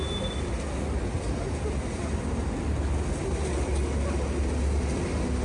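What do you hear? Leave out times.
Steady low rumble of an idling motor vehicle engine.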